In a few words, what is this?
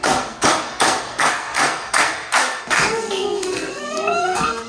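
clapping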